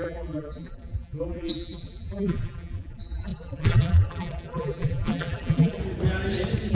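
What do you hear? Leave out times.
Volleyball play in a large gymnasium: scattered sharp thuds of the ball being hit and bouncing on the hardwood floor, with short high sneaker squeaks.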